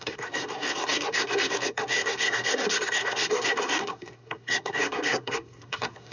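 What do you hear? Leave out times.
Hand file rasping along the edge of a walnut saw handle blank.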